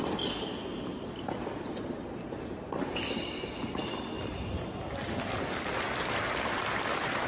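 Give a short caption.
Tennis rally on an indoor hard court.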